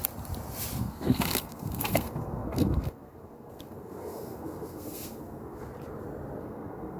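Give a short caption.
Handling noises of work.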